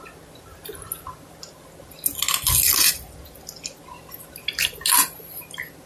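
A person biting into and chewing a crunchy taco cup shell filled with chicken and cheese, dipped in salsa: a burst of crunching about two and a half seconds in and another about five seconds in.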